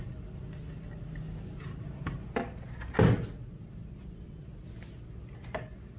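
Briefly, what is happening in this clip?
Plastic and metal clicks and knocks from a Synology DS220j being handled and closed up, with hard drives mounted in its internal frame and the white plastic casing fitted over it. A handful of sharp knocks stand out among lighter clusters of clicking and rattling.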